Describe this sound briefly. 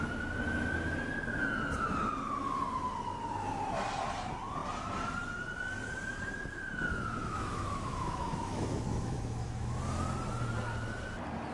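Fire engine wail sirens rising and falling over truck engine and street noise.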